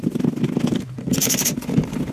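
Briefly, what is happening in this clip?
A cordless power screwdriver drives mounting screws into a metal electrical box in short bursts.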